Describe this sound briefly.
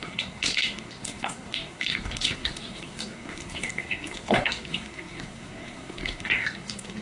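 Silicone-coated balloon whisk stirring softened cream cheese in a glass bowl.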